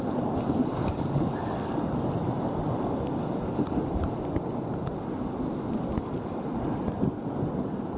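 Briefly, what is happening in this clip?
River rapids rushing and splashing around an inflatable whitewater raft, a steady churning of water.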